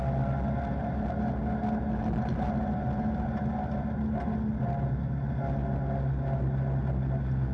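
Open-cockpit vintage race car's engine running at low, steady revs while the car rolls slowly, close and loud on the in-car microphone; the note eases briefly around three and a half seconds in.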